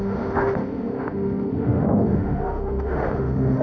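Footsteps and rustling of brush and dry leaves as a person scrambles through undergrowth, over a steady low hum, with faint voices in the background and a loud shout of "Hey" at the very end.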